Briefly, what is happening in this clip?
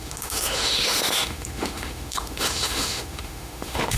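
A person chewing and crunching a mouthful of stir-fried kimchi and pork, in bursts with scattered short clicks between.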